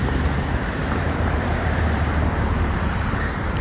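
Steady street traffic noise: a broad rush with a low engine hum underneath, with no break or sudden event.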